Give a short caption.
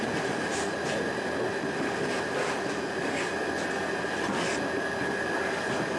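A steady hum with a few light knocks as wooden blocks are set into a plastic tote.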